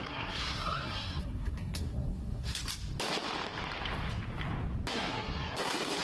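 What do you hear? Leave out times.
Gunfire.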